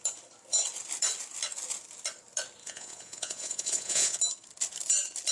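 A metal spoon scraping and clinking against a glass bowl in quick, irregular strokes as sliced potatoes and vegetables are scraped out of it.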